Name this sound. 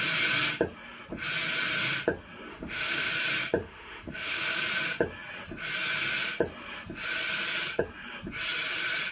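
balloon inflation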